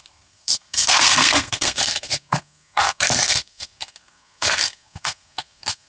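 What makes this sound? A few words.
plastic wrap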